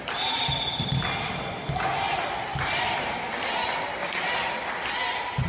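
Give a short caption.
Volleyballs being hit and bouncing on a sports-hall floor, a string of sharp smacks that ring in the big hall.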